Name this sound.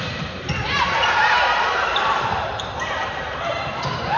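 shouting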